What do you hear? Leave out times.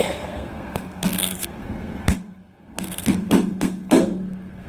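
Knocks, scrapes and rubbing from a phone being handled close to its microphone, over a steady low hum.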